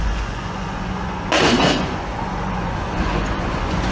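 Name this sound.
street traffic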